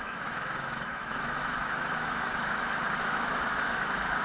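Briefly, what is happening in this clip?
Go-kart engine running steadily at racing speed, heard on board the kart, its pitch rising and falling a little through the laps.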